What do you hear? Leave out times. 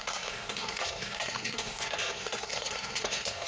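Footsteps of a group walking quickly on a dirt path, with gear and equipment clattering as they go.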